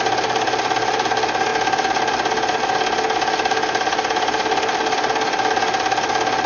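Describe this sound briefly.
Film projector running steadily: a continuous mechanical whir with a fast, even clatter and a few held humming tones.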